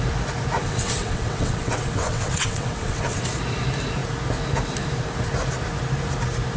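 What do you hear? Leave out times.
Felt-tip marker writing on paper: faint stroke-by-stroke scratching.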